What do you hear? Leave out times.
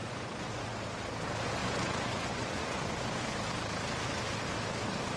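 Several B-29 Superfortress 18-cylinder air-cooled radial piston engines (Wright R-3350s) running with their propellers turning. It is a loud, steady, deep drone that swells slightly a few times.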